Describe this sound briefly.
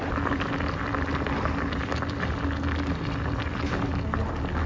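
Water at a rolling boil around okra pods in a small saucepan: a dense, steady bubbling and crackling, with a low steady hum underneath.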